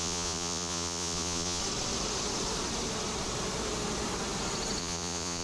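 Honeybees buzzing over an open Langstroth hive frame: a steady, even hum, the sound of a calm colony.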